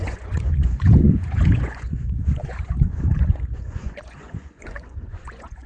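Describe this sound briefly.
Rubber waders wading through shallow reedy water.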